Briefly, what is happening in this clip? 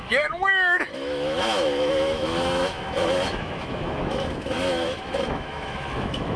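Kawasaki KDX220's single-cylinder two-stroke engine pulling a dirt bike along a trail. The engine revs up and drops back again and again as the throttle opens and closes and gears change.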